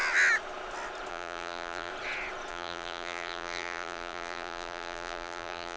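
Crows cawing, several short harsh calls, the loudest right at the start and fainter ones a few seconds later, over a steady background hum.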